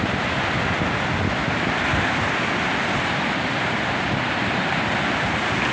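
High, swollen river water rushing steadily over a low weir, churning into whitewater and standing waves below it.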